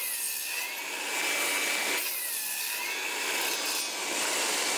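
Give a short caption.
Milwaukee M18 Fuel rear-handle cordless circular saw cutting through wood. Its motor whine sags several times as the blade bites and loads.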